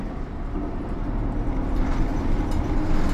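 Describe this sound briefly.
Bus engine and road noise heard from inside the bus.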